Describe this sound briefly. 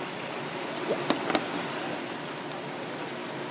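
Steady rush of running water from live-seafood tanks, with a few sharp clicks of abalone shells knocking together as they are handled.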